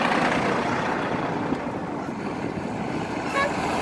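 Steady vehicle and road noise passing close by a dump truck, swelling as the truck comes alongside and then holding level.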